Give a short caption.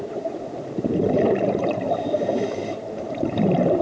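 Scuba diver breathing through a regulator underwater.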